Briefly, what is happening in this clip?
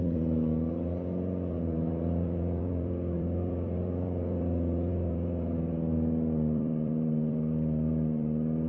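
Diesel engine of a dump truck loaded with oil palm fruit bunches, labouring up a steep dirt track under heavy load.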